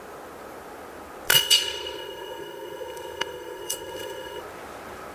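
A single shot from a moderated air rifle, a sharp crack followed a fraction of a second later by a softer knock and a short ring-out. Two faint clicks follow a couple of seconds later.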